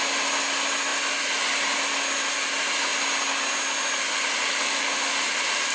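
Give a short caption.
Electric beater switched on and running steadily.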